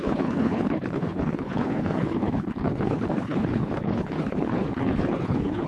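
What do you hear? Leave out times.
Wind buffeting the camera's microphone: a loud, steady rumble throughout.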